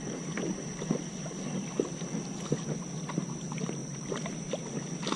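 Small spinning reel cranked steadily to bring in a hooked fish, its turning giving off irregular light clicks and ticks. A steady high insect trill runs underneath.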